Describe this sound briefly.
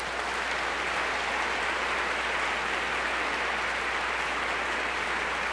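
A moment of near silence.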